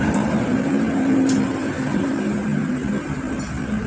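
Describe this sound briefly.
Dishes clinking as food is picked at by hand during a meal.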